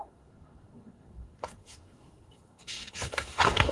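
Paper rustling as a picture book's page is turned, starting about two and a half seconds in, after two faint ticks.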